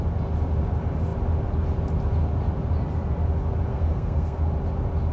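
Cab-interior drone of a 2023 Ford F-150's 3.5L twin-turbo EcoBoost V6 pulling steadily under heavy load at about 3,100 rpm in sixth gear while towing a heavy trailer uphill. The engine and road noise make a steady low rumble with a faint steady hum on top.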